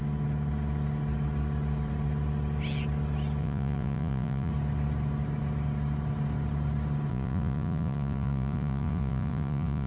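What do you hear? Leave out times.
Engine of a motorized log raft running steadily under way, a constant low drone at an even pitch.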